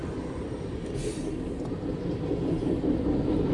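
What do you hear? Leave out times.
CSX mixed freight train's cars, including tank cars, rolling past a grade crossing: a steady rumble of wheels on rail with clickety-clack, heard from inside a car.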